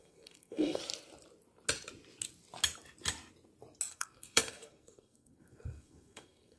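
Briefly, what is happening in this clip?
Metal spoon and fork clinking and scraping against a ceramic plate while scooping up rice and squash, in irregular sharp clinks.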